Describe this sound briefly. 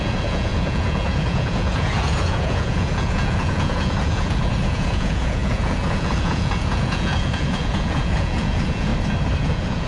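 Empty coal hopper cars of a freight train rolling past at close range: a steady rumble and clatter of steel wheels on the rails.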